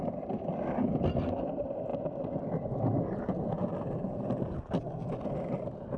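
Cruiser skateboard's wheels rolling over a concrete sidewalk, a steady rumble, with one sharp knock about four and a half seconds in.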